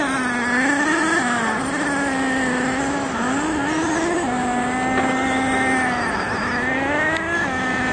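Several radio-controlled model cars racing, their small engines buzzing and revving up and down as they take the corners and straights, one engine holding a steady high pitch for a second or so about halfway through.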